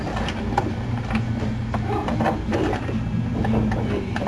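Light clicks and short scrapes of sensor wires being fitted into a small plastic terminal connector, over a steady low hum.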